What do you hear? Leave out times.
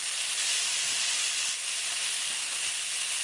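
Sliced pork and onion sizzling in a hot frying pan: a steady frying hiss with scattered small pops and crackles of spitting fat.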